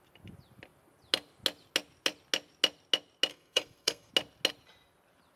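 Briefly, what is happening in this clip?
Hammer blows on a steel chisel held against an excavator final drive's bearing, metal ringing at each strike, to drive the bearing off.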